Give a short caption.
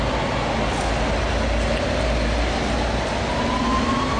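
Low, steady vehicle rumble.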